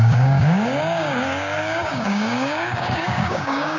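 Dodge Charger's engine revving up and down with the throttle as the car slides and spins its rear tyres on gravel, over a hiss of tyres and loose stones.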